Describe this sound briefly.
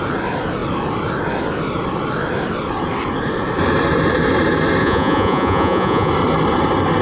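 Gas blowtorch flame burning with a steady rushing noise while heating a copper boiler joint for silver soldering.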